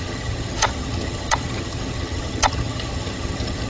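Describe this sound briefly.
Computer mouse clicking: five sharp single clicks at uneven intervals, over a faint low hum.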